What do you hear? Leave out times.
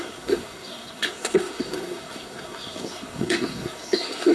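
Grand Basset Griffon Vendéen puppies eating meat from a steel bowl: a run of wet smacking and chewing clicks, with the bowl clinking and scraping on brick paving.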